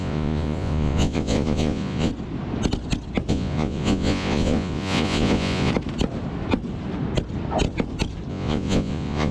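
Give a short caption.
Fireworks going off.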